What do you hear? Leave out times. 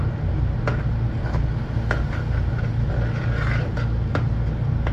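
Metal spoon stirring and scraping ground spices and fried onions around a metal cooking pot, with a few sharp clinks of the spoon against the pot, as the spice paste fries. A steady low hum runs underneath.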